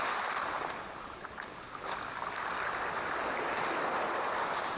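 Small waves washing up a pebble beach, surging twice, with a few sharp crunches of footsteps on the stones.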